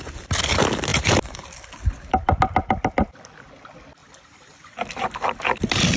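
Campfire cooking sounds: crinkling and crackling around foil parcels in embers, then a quick run of about eight pitched glugs. After a short quiet, crunching and scraping as a stick is worked through the embers and foil.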